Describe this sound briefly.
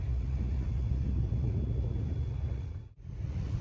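A small boat's engine runs with a steady low drone, under wind buffeting the microphone and the wash of choppy sea.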